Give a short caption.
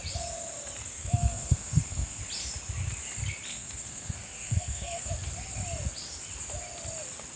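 Forest ambience: a steady high-pitched insect drone with scattered bird chirps and short calls, and intermittent low rumbling on the microphone. A single sharp click.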